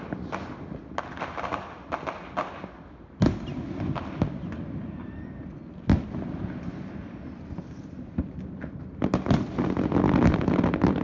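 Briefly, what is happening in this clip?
Fireworks going off: irregular sharp bangs throughout.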